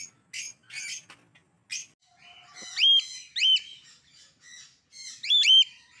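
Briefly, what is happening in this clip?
Caged lovebirds and cockatiels calling.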